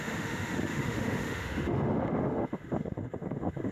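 Wind buffeting the microphone of a moving motorcycle, over the motorcycle's running engine. The high hiss cuts off suddenly about two seconds in, leaving low, gusty buffeting.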